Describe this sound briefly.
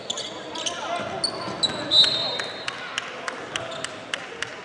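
Basketball game in an echoing gym: a ball bouncing on the hardwood court among scattered voices.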